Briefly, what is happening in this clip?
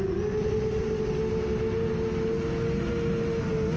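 Brushless motors and propellers of a custom FPV quadcopter whining, heard from the GoPro on board: the pitch holds fairly steady.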